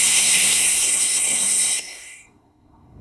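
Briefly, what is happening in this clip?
Compressed air hissing through a pneumatic vacuum brake bleeder as it sucks brake fluid and air bubbles out through the caliper's bleeder valve. The hiss comes in two bursts.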